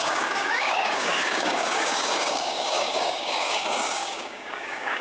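Electric radio-controlled cars driving on a dirt track: a motor whine rises as one speeds up about a second in, over the steady scrabble of tyres on loose dirt.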